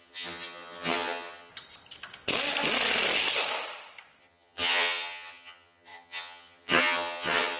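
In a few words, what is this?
air wrench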